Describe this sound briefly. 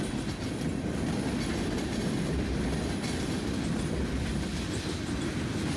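Freight train cars rolling past at speed: covered hoppers, boxcars and tank cars, their steel wheels clattering steadily over the rails in a continuous loud rumble.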